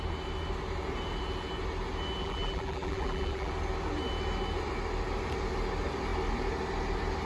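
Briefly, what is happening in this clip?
Class 158 diesel multiple unit standing at a platform, its underfloor diesel engine idling steadily.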